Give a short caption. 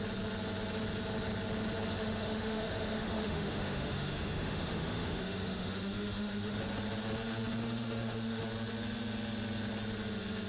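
DJI F450 quadcopter's four E300 920kV brushless motors and 9.4-inch propellers whining in flight, picked up close by the onboard camera.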